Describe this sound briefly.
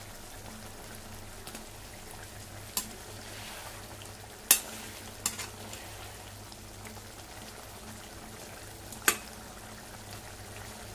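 Fish head curry simmering and bubbling in a kadai, with a steady low sizzle.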